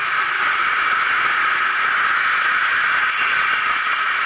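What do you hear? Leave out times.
Onboard sound of a Sodi RT8 390cc kart at racing speed: its single-cylinder four-stroke engine running under load, mixed with a steady, hissy rush of wind and track noise that changes little in pitch.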